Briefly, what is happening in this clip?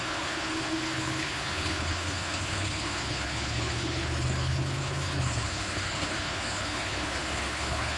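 Ram pickup's 5.7-litre Hemi V8 running on a chassis dyno to bring the coolant back up to about 180 degrees, its pitch wandering up and down.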